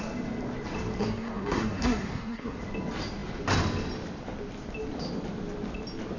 airport, narita, tokyo - silent corridors
Chiba Prefecture, Japan